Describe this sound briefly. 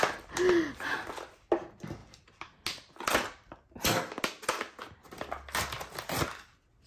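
A pouch of packaging being torn open and crumpled in the hands: irregular crinkling and rustling bursts.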